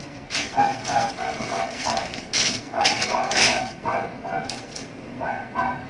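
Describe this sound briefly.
Thin kite paper rustling as the sail is handled and smoothed on the floor.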